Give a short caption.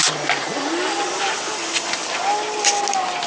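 Metal engine parts and hand tools clinking and clattering as a small engine is handled and reassembled on a workbench, in scattered clicks with two louder rattles.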